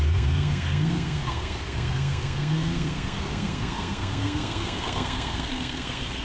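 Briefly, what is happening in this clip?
Car engines running and revving, their pitch rising and falling as vehicles move about.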